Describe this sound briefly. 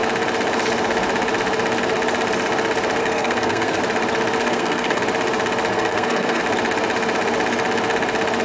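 Film projector running: a steady mechanical hum and whirr with a constant pitch that does not change.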